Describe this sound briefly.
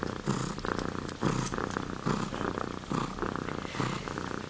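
Siberian cat purring steadily and close.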